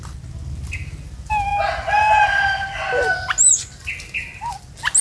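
Infant long-tailed macaque crying: a long, wavering, tonal coo starts about one and a half seconds in and lasts nearly two seconds. Short rising squeaks follow, then a loud, very high-pitched whistling note near the end.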